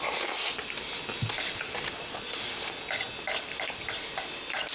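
Chopsticks clicking and scraping against a wooden plate as rice is gathered up, with a brief rush of noise about half a second in. The clicks come quickly and irregularly in the second half.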